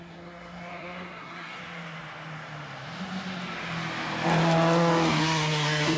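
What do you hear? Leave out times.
Historic rally cars, among them a first-generation Volkswagen Golf, accelerating hard on a special stage: the engine note climbs and falls back again and again as they change up through the gears.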